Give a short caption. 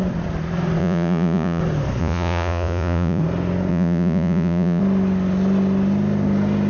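Ford F-250's 7.3-litre Powerstroke turbodiesel V8 revving hard as the truck spins its wheels sliding on grass.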